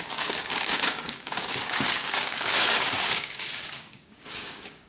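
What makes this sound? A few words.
plastic bag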